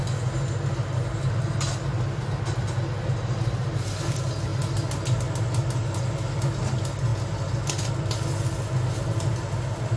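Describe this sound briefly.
Whole fish grilling on a wire rack over a gas stove burner.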